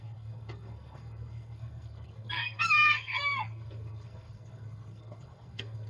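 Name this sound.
rooster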